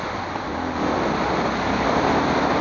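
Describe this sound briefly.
Wind rush over the microphone and road noise from moving along an asphalt road at speed, a steady roar that swells and eases in long stretches.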